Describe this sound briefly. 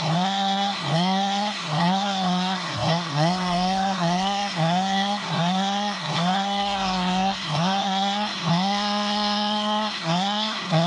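STIHL MS 250 two-stroke chainsaw at full throttle, cutting through a teak log.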